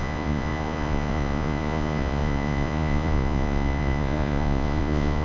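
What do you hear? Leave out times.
Steady city and shopping-centre ambience, mostly a low rumble of traffic and building noise with no distinct events. A faint, constant high whine runs through it.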